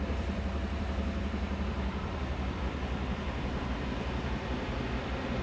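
Belt-driven wheat flour mill running steadily, a continuous low mechanical hum with grinding noise above it.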